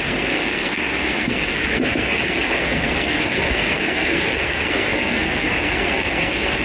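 Steady, even outdoor hiss, strongest in the upper-middle range, with one brief soft knock about two seconds in.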